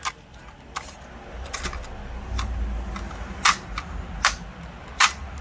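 Small hard clicks and taps from plastic drone parts and tools being handled on a workbench, over a low handling rumble. Three sharp clicks come in the second half, under a second apart.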